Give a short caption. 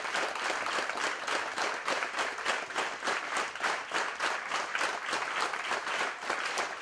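Concert audience applauding.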